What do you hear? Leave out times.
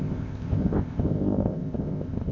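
Small engine running steadily.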